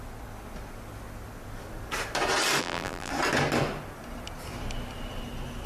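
A Mitsubishi V5A51 automatic transmission's aluminium case scraping and clunking against a metal workbench as it is turned over by hand. There are two short noisy bursts, about one and a half seconds in and again a second later, and another begins near the end.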